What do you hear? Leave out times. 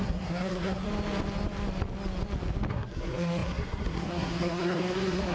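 DJI Phantom quadcopter's electric motors and propellers buzzing, heard close up from the drone's own camera, with a rushing wash of air. The pitch wavers and shifts as the drone manoeuvres.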